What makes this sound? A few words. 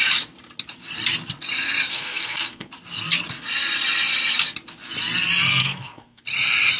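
toy motor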